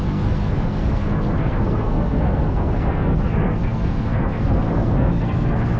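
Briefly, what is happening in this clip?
Vitacci XMT 250 motorcycle running at highway speed, about 50 mph: a steady wind rush buffeting the microphone over the engine's even drone.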